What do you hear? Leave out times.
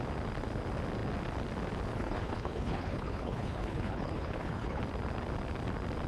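Steady loud rush of a camera drone's propellers and motors, with wind over its onboard microphone and a thin high motor whine held at one pitch.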